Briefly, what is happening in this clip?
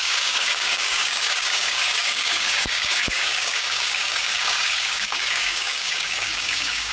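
Chicken pieces frying in hot oil in a nonstick pan: a steady sizzle with scattered pops and crackles.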